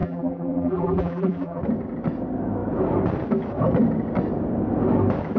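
Single-row four-side sealing liquid sachet packing machine running: a steady mechanical hum with repeated clicks and knocks from its moving sealing-jaw assembly.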